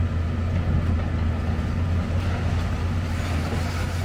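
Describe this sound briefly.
Heavy excavator's diesel engine running steadily, with scattered clanks and knocks of demolition work.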